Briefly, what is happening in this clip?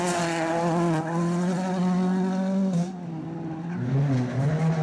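Rally cars' 1.6-litre turbocharged four-cylinder engines at full throttle. The engine note is held and climbing.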